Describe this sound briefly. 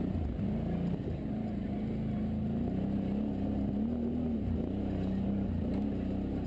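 Can-Am Renegade 1000 ATV's V-twin engine pulling on a rough trail.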